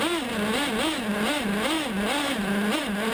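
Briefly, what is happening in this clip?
Traxxas T-Maxx nitro RC truck's small two-stroke glow engine, heard from a camera riding on the truck. It revs up and down again and again, with stretches held at high revs while the truck drives.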